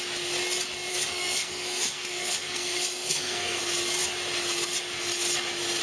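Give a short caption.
A gloved hand scrubs foamed fabric bus-seat upholstery in fast rubbing strokes.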